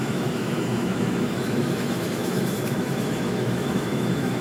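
A nail salon table's dust collector fan drones steadily while an electric nail drill files an acrylic nail, adding a faint high, even whine.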